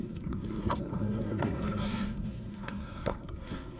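Water splashing and sloshing as a hooked carp swirls at the surface and a landing net is moved through the water, with a few sharp clicks, the loudest about one and a half seconds in and near the end.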